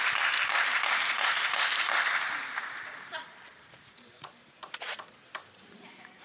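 Audience applause with rhythmic clapping, about three claps a second, fading out over the first three seconds after a point is won. Then a few faint light taps of the table tennis ball as the server gets ready.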